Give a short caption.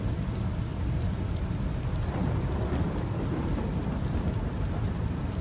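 Thunderstorm.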